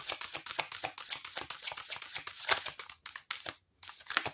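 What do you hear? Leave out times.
A tarot deck shuffled in the hands.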